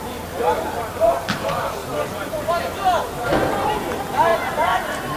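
Footballers' voices calling and shouting to each other on the pitch, heard from a distance in short, scattered calls.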